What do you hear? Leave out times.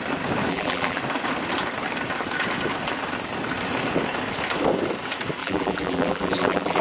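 Iceboat under sail at speed: its runners scraping over rough ice, with wind rushing over the microphone.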